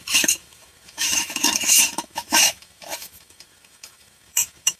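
Glass mason jar and its metal screw band being handled: a short clink, then a couple of seconds of faint scraping and clinking of metal against glass, and two sharp clicks near the end.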